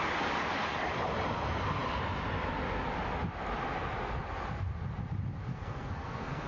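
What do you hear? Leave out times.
Italian high-speed electric train running past at speed.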